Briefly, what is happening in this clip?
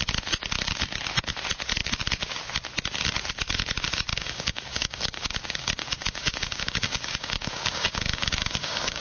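GLK Fireworks 'Star Destroyer' ground fountain spraying sparks with a dense, continuous crackle.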